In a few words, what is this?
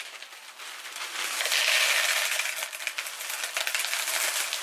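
clay pebbles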